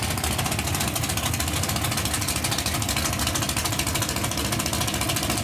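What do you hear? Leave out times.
Pro mod drag car's engine idling loudly and steadily.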